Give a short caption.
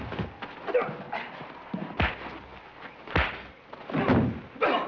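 Fistfight.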